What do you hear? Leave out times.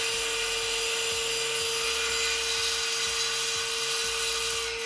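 SIP 01332 10-inch cast iron table saw, with its 2200 W motor, running and crosscutting a board of iroko hardwood: a loud, steady whine from the blade and motor over the rasp of the cut.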